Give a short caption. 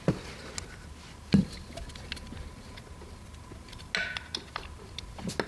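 A few scattered clinks and knocks of small hard parts being handled and set down, some ringing briefly like metal.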